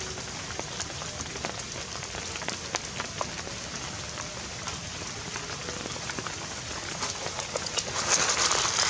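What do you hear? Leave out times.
Rain falling steadily, with many separate drops ticking and dripping.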